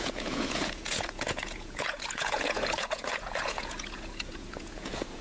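Snow and slush crunching with trickling water and scattered sharp clicks, from hands working at an ice-fishing hole to haul up a tip-up line. The clicks come thickest in the middle, then thin out near the end.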